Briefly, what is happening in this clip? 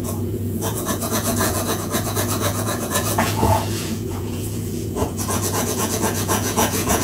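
Scouring pad rubbing back and forth over the sealing surface of a Linkert M74B carburettor part to clean it.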